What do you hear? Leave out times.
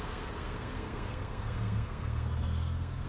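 City street traffic: motor vehicles passing, with a steady low engine and tyre rumble that swells a couple of times.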